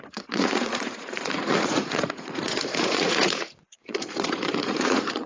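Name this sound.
handling noise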